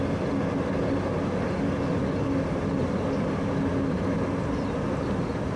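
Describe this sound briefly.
Diesel-hauled passenger train running steadily across the water, its locomotives heard as a distant, even rumble with a faint hum.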